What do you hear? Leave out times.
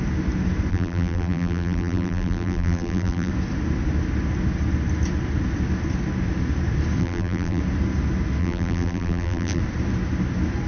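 Steady low cabin rumble inside a Boeing 787-9 airliner rolling along the ground after landing, with a faint steady whine and a few light clicks.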